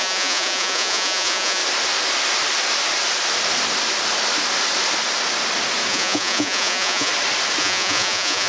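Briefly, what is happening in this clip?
Steady, loud hiss of heavy thunderstorm rain falling.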